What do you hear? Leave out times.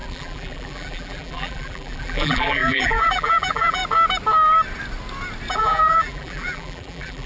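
Canada goose honks in quick runs of short, evenly pitched honks, several bursts with pauses between them.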